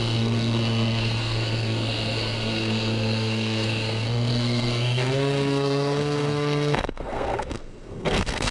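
Electric motor and propeller of an RC flying wing, heard through its onboard FPV camera, running at a steady pitch and then rising in two steps as the throttle goes up. The motor cuts out near the end, followed by a few loud scrapes and bumps as the plane comes down among brush and trees.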